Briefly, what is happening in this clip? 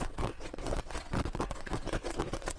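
Thin clear ice being bitten and chewed, close-miked: hard ice cracking and crunching between the teeth in quick, irregular clicks, with continuous chewing.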